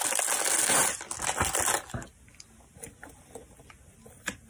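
Crinkling and rustling from hands handling crackers and snack packaging for about two seconds. Then it goes quiet apart from a few faint taps.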